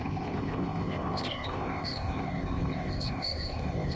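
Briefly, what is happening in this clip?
Royal Enfield Bullet single-cylinder motorcycle engine thumping as the bike pulls away.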